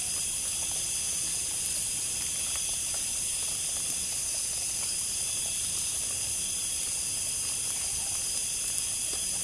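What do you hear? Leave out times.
Steady, shrill chorus of night insects such as crickets, holding several high pitches at once.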